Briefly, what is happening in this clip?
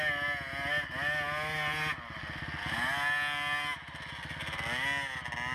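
Small dirt bike engines revving up and down under load as the riders climb a dirt hill.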